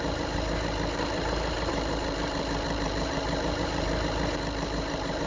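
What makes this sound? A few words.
car engine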